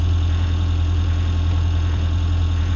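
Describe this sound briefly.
Motor boat's engine running steadily at low revs: a deep, even drone that holds through.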